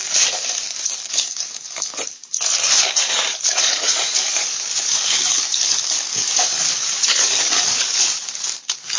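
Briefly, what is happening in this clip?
Packaging crinkling and rustling continuously with many small crackles as a mail package of molds is unpacked by hand.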